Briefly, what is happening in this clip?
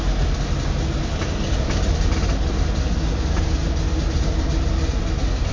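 1966 DKW-Vemag Belcar's three-cylinder two-stroke engine running steadily as the car is driven, heard from inside the cabin.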